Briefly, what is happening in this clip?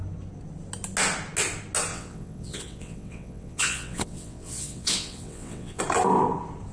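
Steel spoon clinking and scraping against a steel plate and an enamel bowl as food is scooped from one to the other: a dozen or so irregular sharp clinks.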